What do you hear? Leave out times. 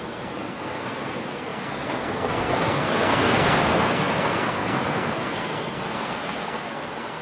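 Ocean waves washing in.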